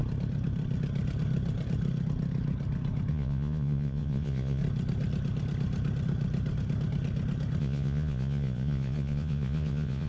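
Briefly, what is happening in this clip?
Boat's outboard motor running steadily at low trolling speed, a constant low drone.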